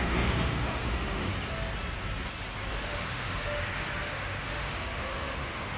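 Outdoor street ambience: a loud, steady rumble of road traffic noise with faint voices in the background.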